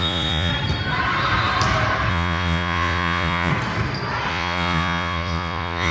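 Volleyball rally: sharp hits of the ball over a steady murmur of spectators in a gym hall, with the crowd starting to shout and cheer near the end.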